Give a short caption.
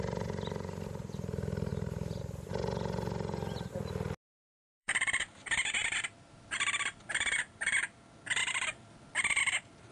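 Three separate animal sounds in turn.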